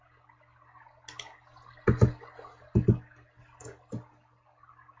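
About five short, separate clicks with a soft, wet quality, spread over a few seconds above a faint steady hum.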